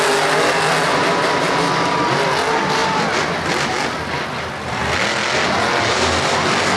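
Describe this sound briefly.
Monster truck supercharged V8 engines running and revving during racing, loud and continuous. The engine pitch climbs and falls repeatedly as the throttle changes.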